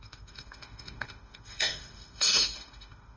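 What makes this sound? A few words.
metal parts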